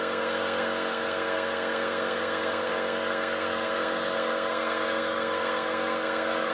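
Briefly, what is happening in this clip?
Air compressor running steadily while a tractor's front tyre is inflated through an air-line chuck on the valve.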